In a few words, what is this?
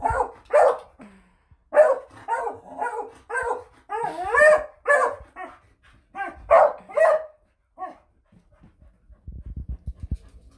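dog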